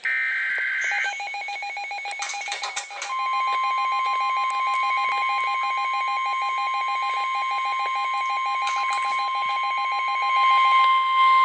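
NOAA weather radio going off for a severe thunderstorm warning: a short warbling burst of data tones, then the radio's rapid alert beeping at about eight beeps a second, joined about two and a half seconds in by the steady warning alarm tone. The beeping stops about a second before the end, leaving the alarm tone.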